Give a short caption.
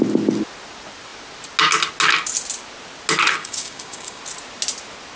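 Coins dropped one after another through the slot into a hollow turned cherry-wood piggy bank, each landing with a sharp clink, several in quick clusters.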